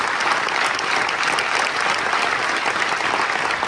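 Theatre audience and cast applauding together: many hands clapping in a dense, steady stream that holds at the same level throughout.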